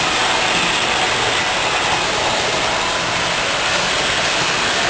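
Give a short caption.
N-gauge TOMIX JR 500 series Shinkansen model running on its track: a steady running noise of the small motor and wheels.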